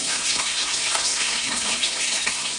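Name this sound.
running water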